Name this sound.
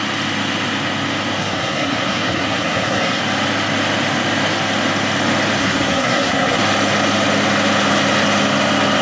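tractor engine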